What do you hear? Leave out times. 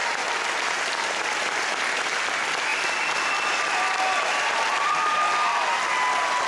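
Large audience applauding steadily, with scattered cheering voices over the clapping.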